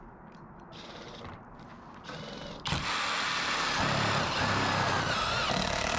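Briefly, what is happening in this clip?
Cordless impact driver driving a farmer screw into sheet-steel roof flashing.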